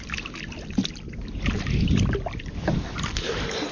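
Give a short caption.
Irregular knocks, rattles and rustling of handling inside a small aluminium fishing boat, with water splashing at the boat's side where a small hooked hammerhead shark is at the surface.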